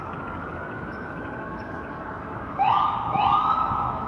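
Emergency vehicle siren sounding through city traffic noise: a long wail slowly rising in pitch, then two louder, quick rising whoops near the end.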